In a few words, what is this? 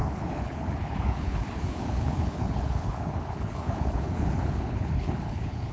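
ocean waves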